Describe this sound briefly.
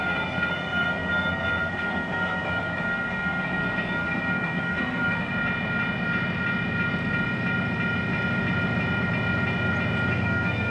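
KiwiRail DX-class diesel locomotives hauling a freight train approach and pass, their engine rumble growing steadily louder.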